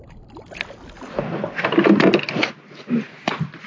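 Water splashing as a released smallmouth bass kicks away at the surface beside the boat: a run of quick splashes, loudest about two seconds in, with a few smaller ones near the end.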